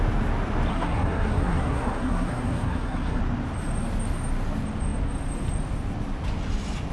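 Road traffic passing: a steady low rumble of car engines and tyres, with a thin high whine for a couple of seconds about halfway through.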